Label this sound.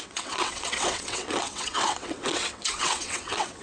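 ice eating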